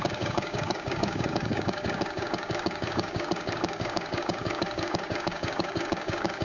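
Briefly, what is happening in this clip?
Lister D single-cylinder stationary engine running well at a steady speed, with a fast, even exhaust beat.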